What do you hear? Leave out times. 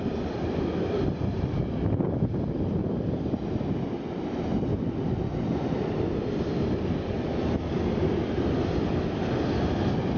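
Intermodal freight train passing close by, its wagons loaded with road trailers: a steady noise of wheels rolling on the rails.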